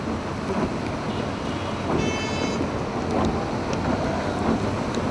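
Steady roar of a swollen, muddy flood torrent rushing past. A brief high-pitched tone sounds about halfway through.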